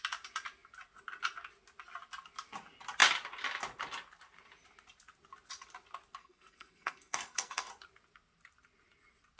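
Lego plastic parts clicking and rattling in the hands as a train locomotive is handled and its connector cable is fitted in. The clicks are light and irregular, with louder clusters about two and a half seconds in and again about six and a half seconds in.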